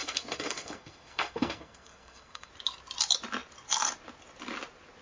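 A person chewing and crunching crisp food, with irregular crunches.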